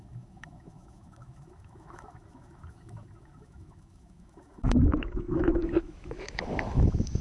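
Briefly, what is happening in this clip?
Muffled low water noise heard through an underwater camera housing.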